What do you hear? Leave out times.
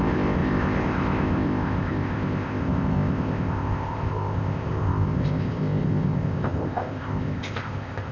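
Street traffic.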